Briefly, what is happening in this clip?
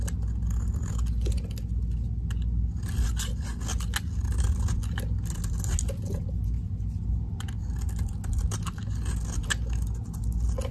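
A knife blade shaving thin flakes off a green Hamam bar soap: dense, crisp scraping crackles in repeated strokes, with a few brief pauses between them.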